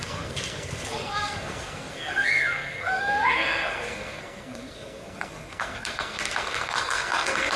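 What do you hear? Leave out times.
Horse's hoofbeats on soft arena dirt as a reining run winds down.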